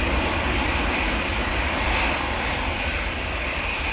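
Jet engines of a Boeing 737-800 running steadily as the airliner rolls along the runway, the noise easing slightly toward the end.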